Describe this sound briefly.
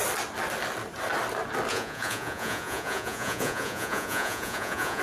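Hands pressing and rubbing an inflated latex modelling balloon against a wall: continuous rubbing of rubber, with a few sharper scrapes.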